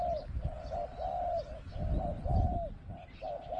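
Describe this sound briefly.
Spotted dove cooing in a long, steady run of repeated notes.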